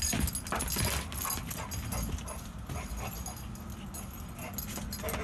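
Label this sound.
dog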